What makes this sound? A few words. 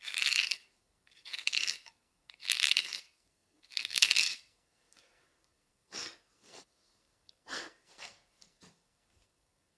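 wood carving knife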